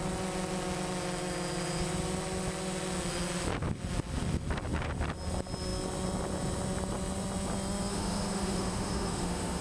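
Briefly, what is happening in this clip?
DJI Phantom quadcopter's motors and propellers whining steadily, heard close up from the camera on board.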